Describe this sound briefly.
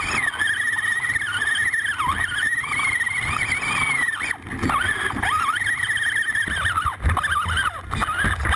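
Axial AX10 RC rock crawler's electric motor and gear drivetrain whining, the pitch rising and falling as the throttle changes, over loud rattling and scraping of the chassis and tyres crawling over leaves and rocks. It is picked up by a camera mounted on the truck's frame, so the drivetrain is close and loud.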